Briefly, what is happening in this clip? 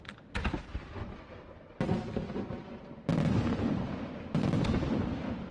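Aerial firework shells bursting in quick volleys: dense runs of sharp bangs, each trailing off in a rolling echo, with short lulls between volleys.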